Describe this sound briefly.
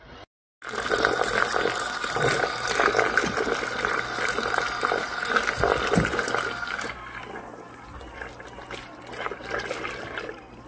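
Danisse portable turbo mini washing machine running submerged in a bucket, churning and swirling the water over a steady low motor hum.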